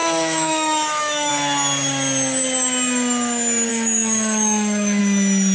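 NutriMill Classic electric grain mill whining, its pitch falling slowly and steadily as the motor winds down with the hopper emptied of grain.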